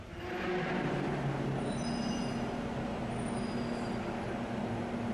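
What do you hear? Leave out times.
Road traffic on a city street.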